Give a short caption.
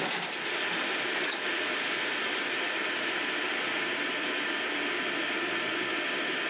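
Electric blower whirring steadily, drawing air through the wood gasifier to light and draw it up for a cold start; the tractor engine is not yet running.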